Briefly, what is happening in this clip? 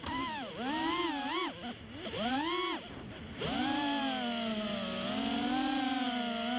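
FPV racing quadcopter's brushless motors spinning Ethix S3 propellers, heard from the onboard camera: a whine whose pitch rises and falls with the throttle.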